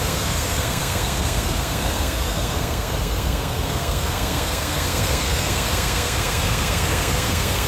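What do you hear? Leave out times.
Pink noise played through a single mono loudspeaker and picked up by a microphone moved about the room: a steady, even hiss.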